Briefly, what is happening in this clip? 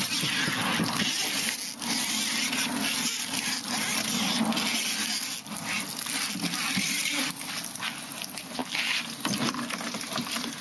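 Water poured from a jug into a room air conditioner's outdoor coils, splashing through the fins and running out of the unit in a steady rush that briefly eases a couple of times. The coils are being flushed of mold and mildew remover.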